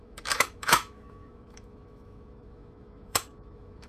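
Escort BTS12 bullpup 12-gauge shotgun's action being worked by hand: a quick series of sharp metallic clacks within the first second, then one more sharp click near the end.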